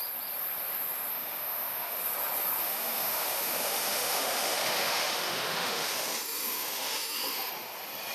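EH500 electric freight locomotive hauling a train of container wagons past at close range. Its running noise builds to a peak about four and a half seconds in as the locomotive goes by. The wagons then roll past, their wheels clattering over the rails.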